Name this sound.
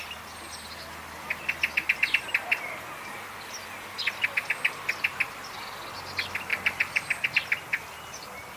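bird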